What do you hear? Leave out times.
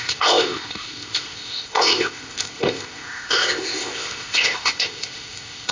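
A metal ladle scraping and knocking irregularly against a metal karahi while chopped mustard-green stalks and potatoes are stirred and fried. Under it is a low sizzle, because the vegetables are cooking in their own juices with no water added.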